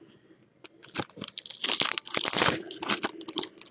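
Bowman Chrome card pack wrapper being torn open and crinkled by hand: a run of irregular crackles that starts about a second in and is loudest a little past the middle.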